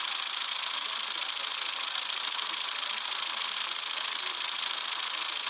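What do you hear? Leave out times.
Wilesco toy steam engine running, fired by burning hand sanitizer.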